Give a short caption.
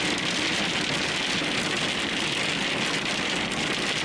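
Heavy rain and hail pelting down in a dense, steady hiss.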